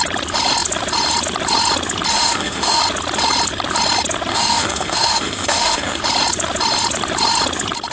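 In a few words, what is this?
sound collage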